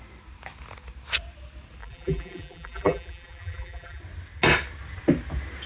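Metal TV stand brackets and legs knocking and clicking against the plastic back of a flat-screen TV as they are handled and fitted: about five sharp knocks spaced out, the loudest near the end.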